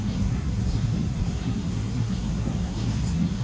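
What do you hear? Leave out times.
Outdoor ambience: a steady low hum with short faint bird chirps scattered through it.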